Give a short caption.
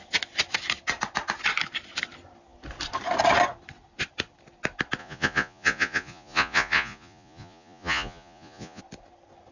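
Hard plastic toy dishes and play food clicking, tapping and scraping against each other as they are picked up and handled.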